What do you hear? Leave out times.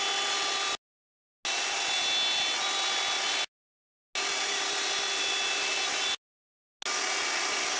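CNC router's spindle motor whining as a 1/4-inch upspiral bit cuts fibreboard, with a shop vacuum running.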